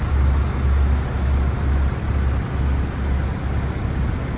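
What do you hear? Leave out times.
The engine of a 1989 International 1754 dump truck idling steadily with a deep, even rumble.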